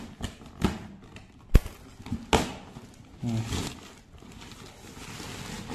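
White plastic Flipkart courier bag rustling and crinkling as hands work a shoe box out of it. There are several sharp snaps or knocks, the loudest about one and a half seconds in, then a longer rustle over the last three seconds.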